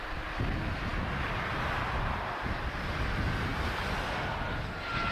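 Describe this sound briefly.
Twin-engine business jet on its landing roll, its engines giving a loud, steady jet roar over a heavy low rumble.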